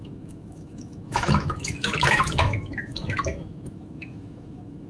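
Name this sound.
water splashing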